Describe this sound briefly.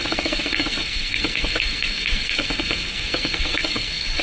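Short, sharp key clicks from a Samsung Galaxy S4's touchscreen keyboard as a password is typed and corrected, about fourteen taps at an uneven pace.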